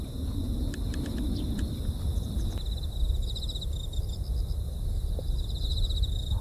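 Insects singing in tall grass, a steady high buzz broken by quick pulsed trills, over wind rumbling on the microphone. A few short high ticks come about half a second in.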